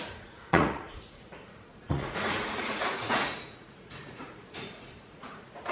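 Dishes and utensils clinking and clattering as a dishwasher is unloaded, with a series of sharp knocks, the loudest two about a half and two seconds in.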